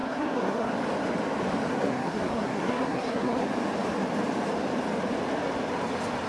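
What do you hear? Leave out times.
A long freight train of open-top coal wagons rolling steadily past: a continuous rush of wheel-on-rail and wagon noise, with a faint thin wheel whine above it.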